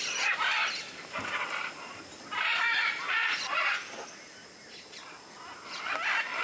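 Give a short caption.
A flock of parrots calling, one squawk after another, often overlapping.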